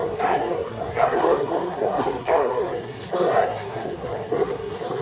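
Kennel dogs barking and yipping, one call after another with no pauses.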